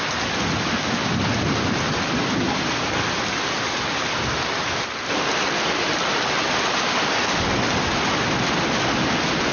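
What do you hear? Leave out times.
Heavy rain falling steadily.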